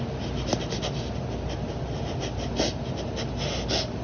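A few faint, short scratchy rustles scattered over a low steady hum.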